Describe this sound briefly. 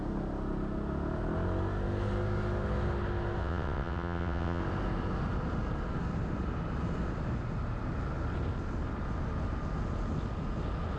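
Motorcycle engine running under a steady rush of road and wind noise.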